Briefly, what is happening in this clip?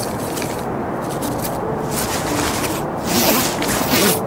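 Sheets of paper being handled and turned, a series of short rustles as the pages of a document are leafed through.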